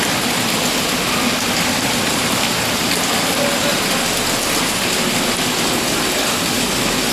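A steady hiss with a faint low hum, and one sharp click just after the start.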